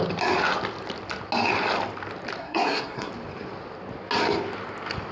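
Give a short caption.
Metal slotted spoon stirring chunks of vegetable in a metal pot.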